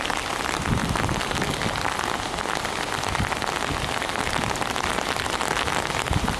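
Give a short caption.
Steady rain falling on pavement, with irregular low thuds underneath.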